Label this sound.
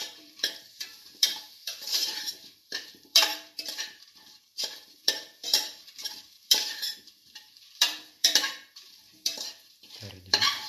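spoon stirring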